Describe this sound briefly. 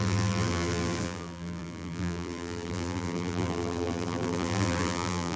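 Diesel engine of a JCB backhoe loader working.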